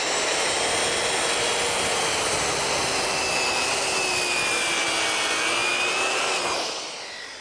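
Corded DeWALT circular saw cutting through a cedar deck post: a loud, steady motor whine with the blade's rasp through the wood, fading away near the end.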